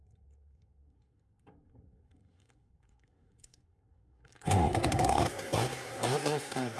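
Two-stroke chainsaw, hand-primed with a little fuel, fires about four seconds in and runs with its revs rising and falling. It is running on the priming fuel because it is not drawing fuel through from its tank, a fault suspected to be a bad carburettor diaphragm.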